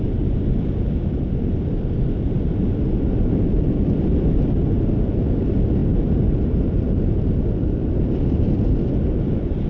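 Wind rushing over the camera microphone in flight under a tandem paraglider: a steady, low, even noise.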